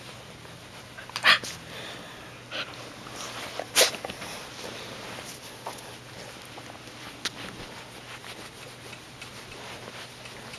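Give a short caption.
A Keeshond dog nosing right up at the microphone, making short, sharp noises.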